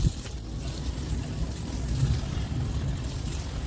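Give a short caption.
Garden hose with a jet spray nozzle spraying water onto a concrete kennel floor: a steady hiss.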